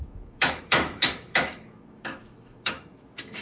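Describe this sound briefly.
Hammer blows on a steel punch driving rusted remains of a seized leaf spring bushing sleeve out of an EZGO golf cart's spring eye, metal striking metal. A fast run of strikes comes first.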